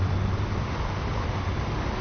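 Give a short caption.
Ocean surf: waves breaking and washing up.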